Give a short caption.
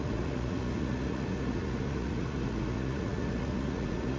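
Steady cabin noise of an Airbus A220 in flight, heard from a window seat over the wing: its Pratt & Whitney PW1500G geared turbofan engines running with a steady hum over a constant rush of airflow.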